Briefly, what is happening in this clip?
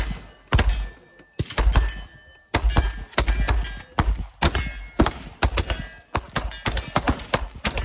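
Rapid gunfire, with many shots, some single and some overlapping.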